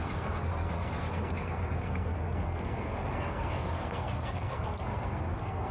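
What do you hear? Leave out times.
Two German Shorthaired Pointers panting close by, over a steady low rumble, with a few light clicks.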